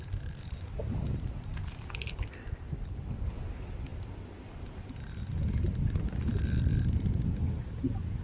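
Spinning-reel drag clicking in bursts as a hooked carp takes line, once at the start and again from about four and a half to six and a half seconds in, over a low rumble.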